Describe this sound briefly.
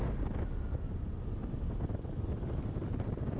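Wind buffeting the microphone outdoors: a steady deep rumble with a fainter hiss of noise above it.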